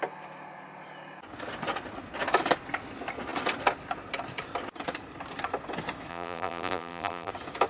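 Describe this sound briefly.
Camper van rattling and clanking as it drives over a bumpy dirt road: irregular sharp knocks and clatters of loose contents and fittings with each bump, over a rough road rumble.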